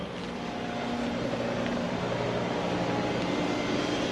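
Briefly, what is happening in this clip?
Bryant Evolution outdoor air-conditioning unit running in cooling mode during a refrigerant charge check: condenser fan rush over the compressor's steady hum, growing steadily louder.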